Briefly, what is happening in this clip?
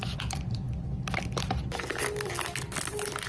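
Plastic snack wrappers crinkling and rustling as they are handled and opened, a dense run of small crackles.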